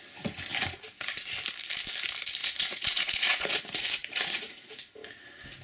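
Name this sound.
card pack wrapper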